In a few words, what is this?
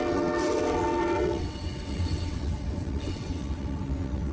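train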